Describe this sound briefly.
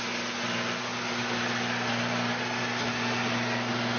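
Robot vacuum cleaner running steadily as it drives over a tile floor.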